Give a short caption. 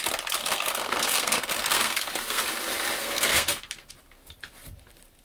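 Clear plastic packaging crinkling and crackling as hands squeeze and handle a wrapped yellow car wash sponge, in long stretches of dense crackle with short quieter pauses.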